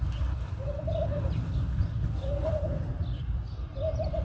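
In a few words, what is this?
dove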